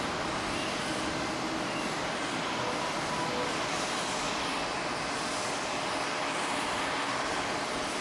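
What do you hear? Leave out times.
Boeing 787-10's jet engines running at taxi power as the airliner rolls slowly onto the runway.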